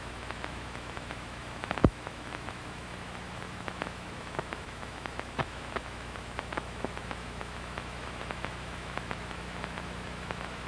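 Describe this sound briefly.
Steady hiss and a low hum with scattered clicks and pops: the noise floor of an old archival film transfer with no soundtrack.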